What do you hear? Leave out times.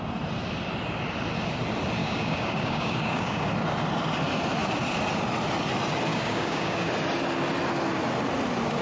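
Snowplow trucks passing, their engines running and steel blades scraping over the snowy highway in a steady, loud rumble.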